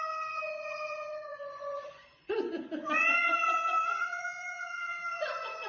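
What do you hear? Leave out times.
A cat yowling (caterwauling) while squaring up to another cat: a short call.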